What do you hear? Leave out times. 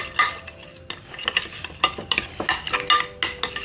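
A metal spoon stirring a thick mayonnaise-based crab stuffing in a glass dish, with irregular clinks and scrapes of the spoon against the glass.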